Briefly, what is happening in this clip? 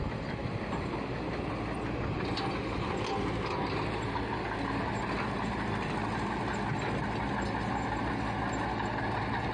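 Caterpillar E120B hydraulic excavator's diesel engine running steadily while it digs, with a few sharp knocks and clatters of rocks and soil dropping from the bucket.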